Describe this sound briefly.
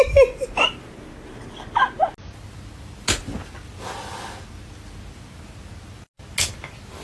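Domestic cat spitting and hissing.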